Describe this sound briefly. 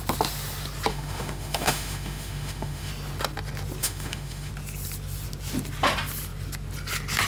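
Cardboard packaging being handled: a box and its inner tray slid apart and cardboard inserts lifted out, with scattered scrapes, taps and rustles.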